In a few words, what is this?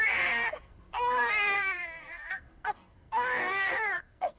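baby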